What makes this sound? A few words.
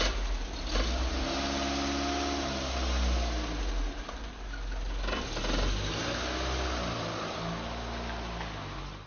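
car engine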